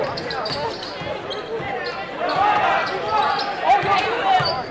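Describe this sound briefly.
Spectators talking and calling out throughout a basketball game in a gym, with the sharp knocks of the ball bouncing on the hardwood court now and then, all echoing in the hall.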